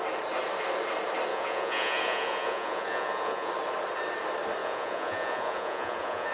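Model freight train running on a model railroad layout, its sound-equipped steam locomotives and cars making a steady train-running sound.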